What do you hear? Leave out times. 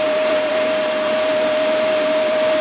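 Vacuum cleaner running steadily, its hose nozzle being drawn over a cat's fur: a rush of suction air with a steady whine over it.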